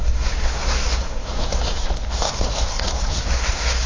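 Marker writing being rubbed off a whiteboard in quick back-and-forth strokes, in two stretches, with the scratch of a dry-erase marker on the board.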